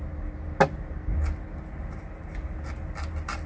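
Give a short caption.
A cat licking and eating wet food in sauce from a plastic bowl.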